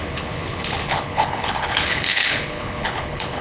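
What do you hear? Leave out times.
Irregular metallic clinks, taps and knocks as a sheet-aluminium part and clamp hardware are handled on a milling machine's steel table.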